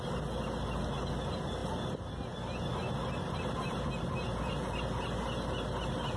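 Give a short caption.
Steady rumble of a boat's engine with wind noise on the microphone.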